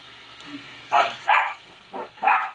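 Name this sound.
puppy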